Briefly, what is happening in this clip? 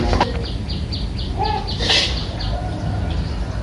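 Metal spatula clinking and scraping against a steel wok while stir-frying fried rice, several sharp clinks spread through the stirring. Faint bird chirps behind.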